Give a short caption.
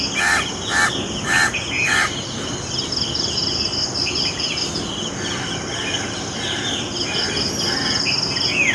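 House crow cawing in short calls.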